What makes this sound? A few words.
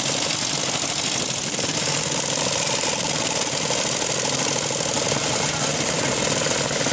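motorcycle engine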